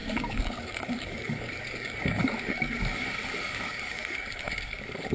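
Muffled underwater gurgling and low rumbling picked up through a dive camera's housing, with irregular surges, a little louder about two and a half seconds in and again near the end.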